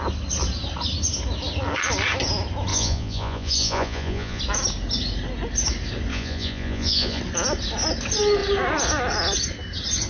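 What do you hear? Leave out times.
Newborn puppies squeaking and whimpering faintly while they suckle.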